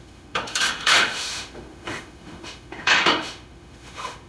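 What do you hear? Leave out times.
Hand crosscut saw cutting across a maple board.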